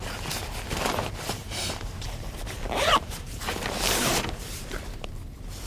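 Zipper on a fabric backpack being pulled in several quick strokes, the strongest about one, three and four seconds in, with the fabric and straps rustling as the pack is handled and lifted. A low steady rumble sits underneath.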